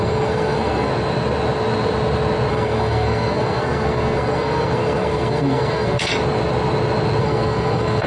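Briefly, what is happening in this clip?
Induction cooktop running with a steady fan hum and a thin high whine. A few light clicks and knocks come from the lidded pot being handled.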